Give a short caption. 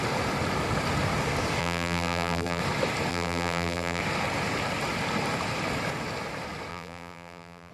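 Steady rush of muddy floodwater pouring over a wadi bed after heavy rain.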